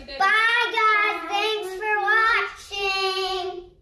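A young girl singing in a high voice: four drawn-out notes, the last held steady and longest, stopping just before the end.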